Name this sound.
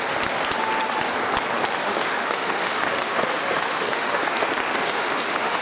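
audience applause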